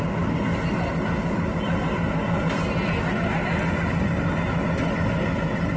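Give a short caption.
Diesel locomotive engine running with a steady low drone.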